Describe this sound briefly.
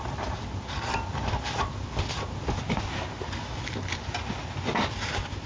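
Scattered clicks and knocks of small parts and tools being handled on a workbench.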